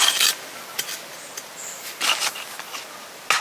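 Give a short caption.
Metal cookware and utensils being handled.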